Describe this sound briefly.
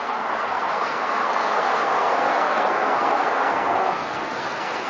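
Ford Maverick pickup towing a travel trailer along a highway: steady tyre and road noise, a rushing hiss with no clear engine note.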